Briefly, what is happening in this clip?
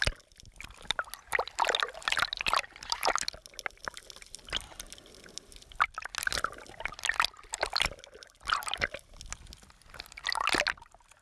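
Water sloshing and bubbling around a camera held underwater.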